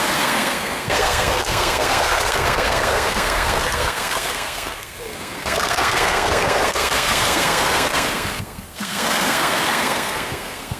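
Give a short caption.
Small waves lapping and washing in shallow sea water, with wind rumbling on the microphone at times.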